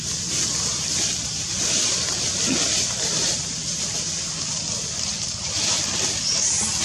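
Steady high-pitched hiss of outdoor forest ambience that swells and fades slightly, over a faint low hum.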